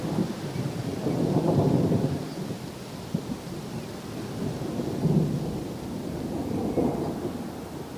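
Thunder rumbling in several rolls over a steady hiss of rain. The loudest roll comes about one and a half seconds in, with further rolls past the middle and near the end.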